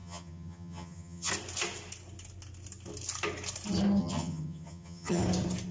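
A plastic back-support frame being handled and assembled: scattered clicks and knocks, with a sharp knock about five seconds in as the loudest.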